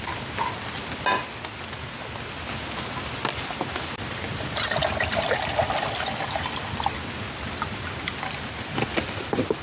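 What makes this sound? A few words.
pouring water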